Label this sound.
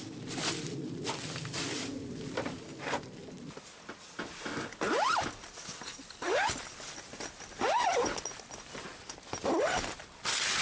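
zipper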